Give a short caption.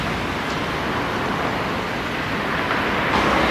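Construction-site noise.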